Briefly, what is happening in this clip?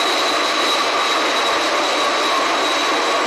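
Gravure coating machine running: a loud, steady machinery noise, a broad hiss with a constant high whine in it.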